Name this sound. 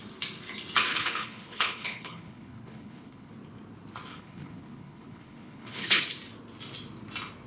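debris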